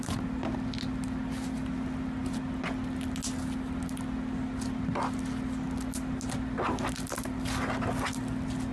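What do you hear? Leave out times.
Thick, buttery slime being kneaded and squished by hand, giving scattered sharp clicks and pops at irregular intervals. A steady low hum runs underneath.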